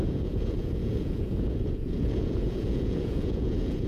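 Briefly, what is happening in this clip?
Wind buffeting a helmet-mounted camera's microphone at speed on a mountain-bike descent: a loud, steady low rumble with tyre and trail noise underneath.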